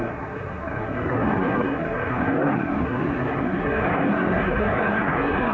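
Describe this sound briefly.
Virgin Atlantic Airbus A330 jet climbing out after takeoff.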